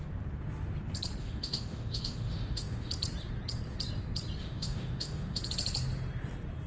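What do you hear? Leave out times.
Striped palm squirrel's chirping alarm call.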